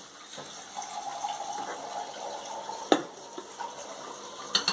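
Water running from a kitchen tap into a container being filled, with one sharp knock about three seconds in and a brief clatter near the end.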